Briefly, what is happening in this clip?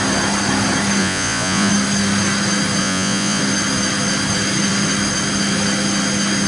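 Siemens 6127 front-loading washing machine spinning on the Easy Care program, a steady motor whine over the drum's hum.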